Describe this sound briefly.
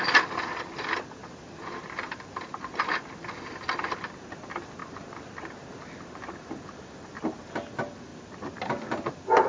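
Metallic clicking and clattering, like tools or jack hardware being handled. Scattered single clicks.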